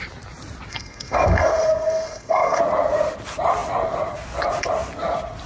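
Four drawn-out animal cries in a row, each about a second long and held at a steady pitch, with a sharp click near the end.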